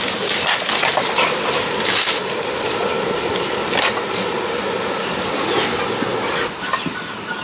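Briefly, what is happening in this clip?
Chickens moving about.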